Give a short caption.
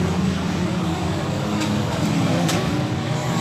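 Banger racing cars' engines running loud and steady as they race round the track.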